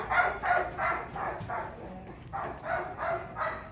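A dog barking in quick runs of about three barks a second, pausing briefly about two seconds in before barking again.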